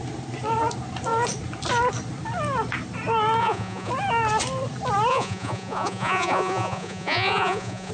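Newborn German shepherd puppies whining and squealing in short, high-pitched cries, about two a second, growing louder in the last few seconds.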